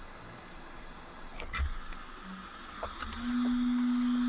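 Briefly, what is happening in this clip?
A few light clicks at the repair bench.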